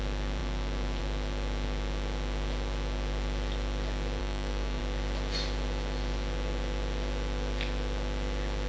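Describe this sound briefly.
Steady electrical hum with many overtones, unchanging throughout, with a few faint ticks.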